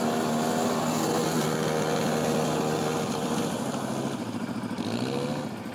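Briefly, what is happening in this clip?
Sport ATV engines revving up and down again and again as the quads spin and slide on loose gravel.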